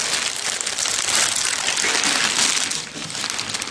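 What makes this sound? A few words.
plastic bag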